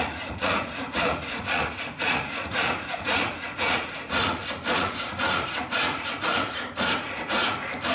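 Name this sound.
jeweler's saw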